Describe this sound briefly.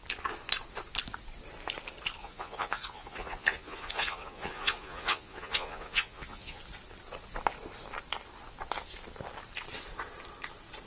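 Close-miked chewing and biting of a meal of rice and curry, with a dense, steady run of crisp crunches and small wet mouth clicks.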